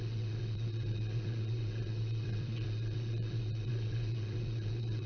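Steady low electrical hum with a faint high whine above it, and a few faint clicks.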